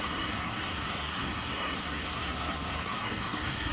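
Pen-style rotary tattoo machine running steadily while it packs red ink.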